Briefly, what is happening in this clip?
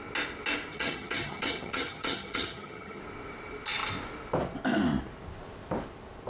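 Hand hammer striking a small red-hot iron lock bolt on an anvil.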